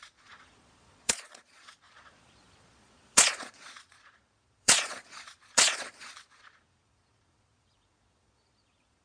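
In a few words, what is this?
rifle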